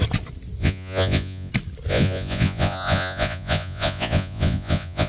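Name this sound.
mortar and pestle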